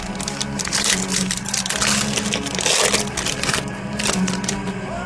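Silver foil wrapper of a 2018 Topps Tier One card pack being torn open and crinkled by hand, in a few sharp crackling bursts, the loudest about three seconds in.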